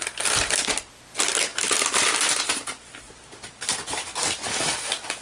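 A bag crinkling and rustling as it is handled, in several stretches with short pauses: a soap bar being put back into its bag and the next one taken out.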